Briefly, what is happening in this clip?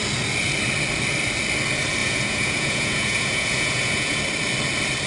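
Hot air balloon's propane burner firing just overhead.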